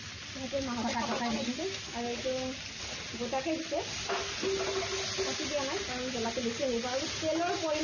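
Chicken curry sizzling as it fries in a steel kadai, stirred with a spatula that clicks against the pan now and then. A voice is heard faintly in the background.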